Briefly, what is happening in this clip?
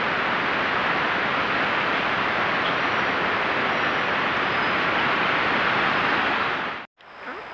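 Steady, even rushing hiss of night forest ambience picked up by a camera trap's microphone.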